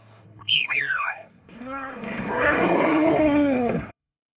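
Cheetah calls: a few high, sharply falling chirps in the first second and a half, then a lower, rougher call of about two seconds that cuts off suddenly.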